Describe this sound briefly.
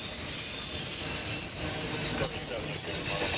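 Loaded autorack cars of a freight train rolling past close by: a steady rumble of wheels on rail with several high, steady squealing tones from the wheels.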